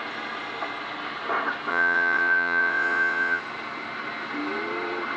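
HF transceiver receiving on the 20 m band at 14.022 MHz: a steady hiss of band noise, with a single steady beat tone from a carrier held for about a second and a half, starting about one and a half seconds in. A fainter, lower tone comes in near the end.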